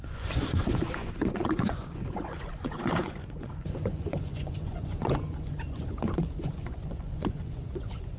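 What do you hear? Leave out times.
Sea water slapping and splashing against the hull of a Sea-Doo Fish Pro personal watercraft, with irregular knocks.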